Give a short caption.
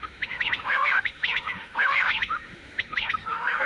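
Common quail calling.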